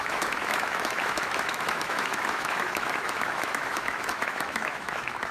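A roomful of people applauding, with sharp close hand claps from the nearest table over the general clapping, starting to die away near the end.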